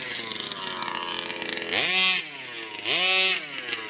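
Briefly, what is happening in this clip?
Two-stroke gasoline engine of a large-scale RC buggy revving in repeated bursts of throttle. Its pitch sweeps up and falls back each time, settling to a lower buzz between bursts.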